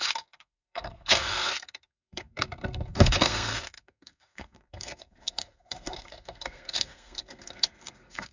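A DeWalt cordless driver running in three short bursts, about two seconds apart, as it backs out the bolts holding an airbag sensor module to the floor. Near the end come lighter clicks and rattles as the loosened module is handled.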